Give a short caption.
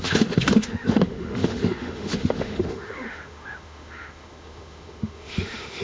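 Clicks, knocks and scrapes from handling a freshly caught perch and tackle in an inflatable boat.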